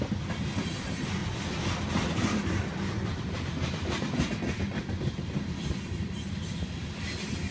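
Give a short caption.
Freight train of coal hopper cars rolling past close by: a steady rumble of steel wheels on rail with frequent clicking as the wheels cross rail joints, and some high wheel squeal.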